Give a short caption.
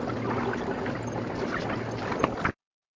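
Someone eating cup noodles with wooden chopsticks: scattered light clicks and slurping over a steady room hum.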